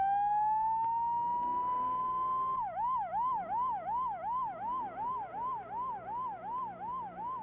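A vehicle siren rising to a steady high wail, then about three seconds in switching to fast, repeated up-and-down sweeps, about two and a half a second.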